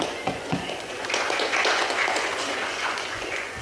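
A few sharp knocks, then about two seconds of scattered, light clapping from a small audience that fades out.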